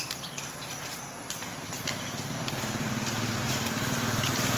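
Motorcycle engine approaching, its hum growing steadily louder from about two seconds in. A few light clicks come in the first second and a half.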